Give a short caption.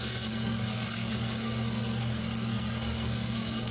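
Mini metal lathe running with the spindle and chuck turning and no cut being made.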